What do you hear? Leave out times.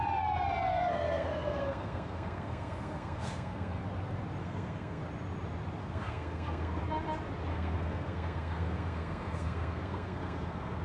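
Fire engine sirens wailing: several overlap, each rising and falling in pitch.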